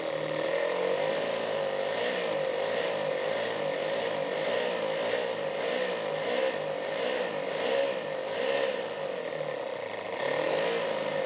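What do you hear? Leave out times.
Toyan two-cylinder four-stroke methanol glow engine starting.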